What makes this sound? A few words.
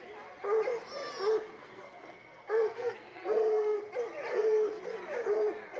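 dog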